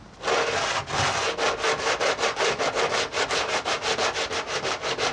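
Sanding sponge rubbed by hand over body filler on a car's wheel arch edge, in quick back-and-forth scratching strokes at about five a second. The strokes start about half a second in and run without a break.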